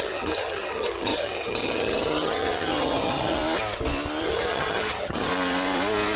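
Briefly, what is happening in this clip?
Suzuki RM125 two-stroke single-cylinder dirt bike engine being ridden.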